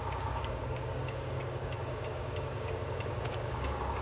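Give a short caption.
Semi-truck's diesel engine running steadily, heard from inside the cab while the truck descends a steep grade without its brakes, the engine holding it back.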